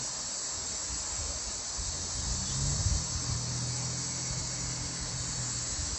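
Steady, high-pitched chorus of insects over a low rumble, with a faint low hum in the middle.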